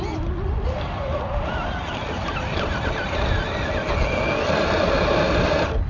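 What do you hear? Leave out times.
1/10-scale RC rock crawler's brushed electric motor and geartrain whining, the pitch rising and falling with the throttle as it crawls up rock. A low rumble of wind on the microphone runs underneath.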